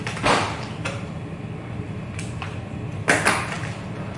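A few short handling noises of things being moved about on a kitchen counter, four brief scuffs with the loudest about three seconds in.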